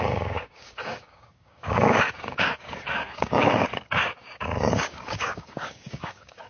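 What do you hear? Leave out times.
A dog growling in play in several short bursts while tugging at a ball in a person's hand, refusing to let go of it.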